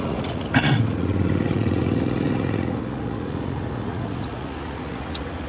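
Small Mazda car's engine heard from inside the cabin, running under load with a steady drone that eases near the end. There is a short sharp sound about half a second in.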